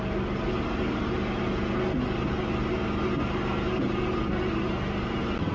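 Norwood LumberPro HD36 bandsaw mill's engine idling steadily, with a handful of light knocks in the middle.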